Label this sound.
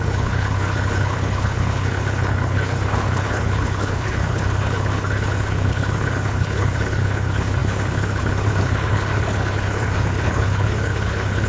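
motorcycle engine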